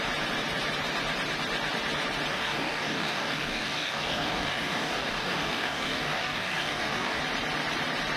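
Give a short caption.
Band sawmill running steadily and unloaded between cuts: a constant machine hum with an even hiss over it, with no change in load.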